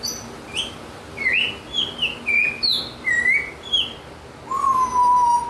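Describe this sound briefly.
African grey parrot imitating wild birds: a quick run of short chirps and squeaky whistles.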